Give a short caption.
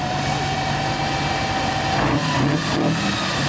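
Heavy off-road trial trucks' diesel engines working hard on a steep slope.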